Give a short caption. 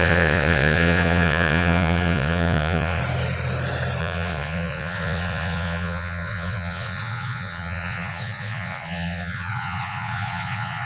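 Sonalika DI-50 RX diesel tractor engine running steadily under load as it pulls a rotary tiller through the soil.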